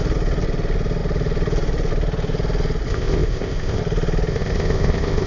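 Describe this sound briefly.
Motorcycle engine running steadily as the bike is ridden along a rough dirt track.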